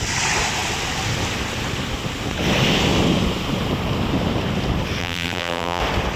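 Small waves washing up on a sandy beach, swelling three times a couple of seconds apart, with wind rumbling on the microphone.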